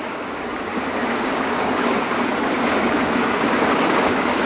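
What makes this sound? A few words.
stream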